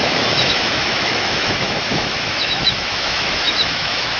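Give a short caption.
Steady wash of surf and wind on a beach.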